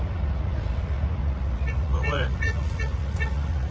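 Steady low rumble of an idling semi-truck diesel engine, with a few faint ticks between about two and three and a half seconds in.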